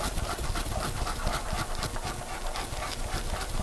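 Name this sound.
stirring spoon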